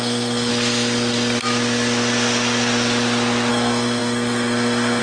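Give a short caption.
Steady electrical mains hum.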